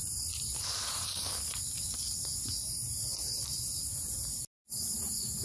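Steady high-pitched chirring of crickets and other insects, with faint rustling and clicking of complete fertilizer granules being handled and scooped out of a bucket. The sound cuts out completely for a moment about four seconds in.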